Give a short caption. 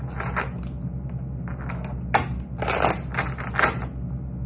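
A tarot deck being shuffled by hand, overhand: spells of quick card slaps and rustles with short pauses between them, over a low steady hum.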